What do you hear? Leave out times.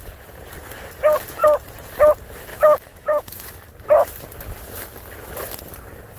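A hound barking in quick runs of short, high barks, several to a run, with short pauses between runs. Dry brush crackles faintly throughout.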